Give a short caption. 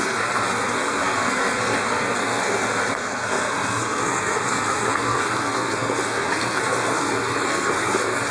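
Water running and splashing steadily over the top of an enclosure and down a drain hole.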